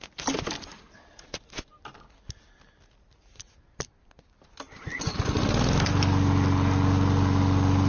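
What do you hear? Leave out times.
Petrol roller lawn mower engine being started.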